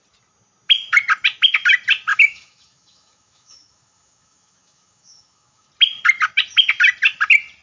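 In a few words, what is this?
bulbul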